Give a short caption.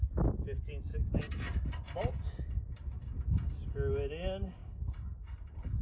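Hammer blows on the steel receiver slide of a cattle squeeze chute's wheel kit, driving it into the hitch slot.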